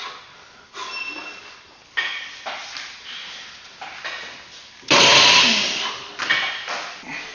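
Gym equipment clanking: a string of separate knocks and clanks, the loudest about halfway through, fading off over about a second.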